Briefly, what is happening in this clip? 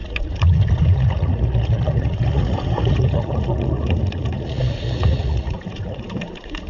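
Scuba diver's breathing heard underwater in a slow, regular cycle.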